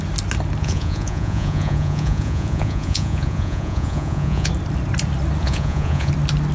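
Small children chewing and biting thin chocolate egg shells, heard as scattered short sharp clicks over a steady low hum.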